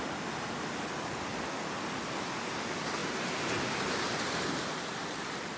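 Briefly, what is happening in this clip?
Ocean surf washing in over black rocks and a shallow reef.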